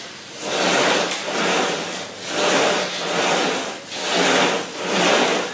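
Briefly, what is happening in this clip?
Low cable pulley machine worked through a set of seated curls: the steel cable runs over its pulleys with a sliding, rubbing noise that swells with each pull and return.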